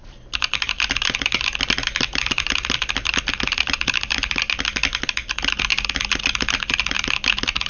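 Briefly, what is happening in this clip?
Continuous fast typing on a CannonKeys Bakeneko60, a cast-aluminium 60% custom mechanical keyboard with an O-ring gasket mount and PBT keycaps.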